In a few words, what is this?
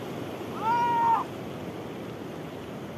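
surf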